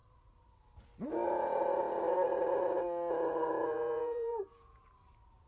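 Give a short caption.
German Shepherd howling in long, held howls.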